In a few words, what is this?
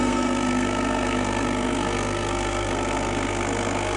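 espresso machine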